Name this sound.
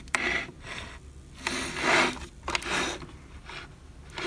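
rubbing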